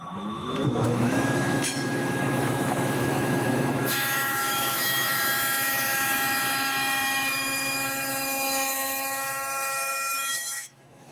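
Table saw with a stacked dado head starting up, its motor rising to speed over about a second and running, then cutting a test dado across a plywood panel for about seven seconds; the cut stops abruptly near the end.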